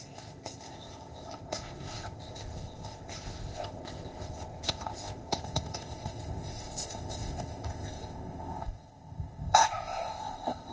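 Hands kneading a ball of dough in a metal pot: soft squishing, pressing and scraping. About nine and a half seconds in, a lid is set down on the pot with one sharp clank that rings briefly.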